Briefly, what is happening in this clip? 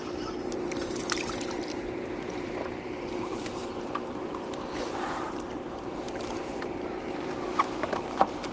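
Water rushing and lapping along the hull of a Hobie Lynx kayak under way, under a low steady hum, with scattered small clicks and knocks.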